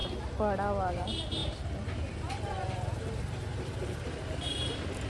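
Street ambience: a steady low traffic rumble with people talking nearby in short bursts.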